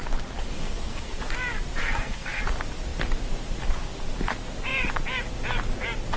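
Water birds calling with short, arching calls, each rising and falling in pitch: about three some one and a half seconds in, then a quicker run of about five near the end.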